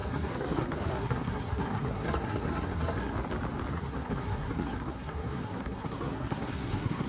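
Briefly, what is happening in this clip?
Predator 459 single-cylinder four-stroke engine of an off-road buggy running under way through a torque converter.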